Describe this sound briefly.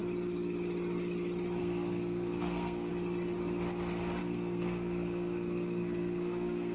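Fortune Agro S306 wood chipper's 12 hp engine running steadily at speed.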